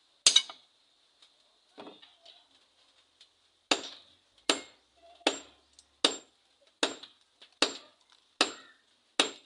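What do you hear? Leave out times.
Hand hammer striking a red-hot bolo blade on a small steel anvil.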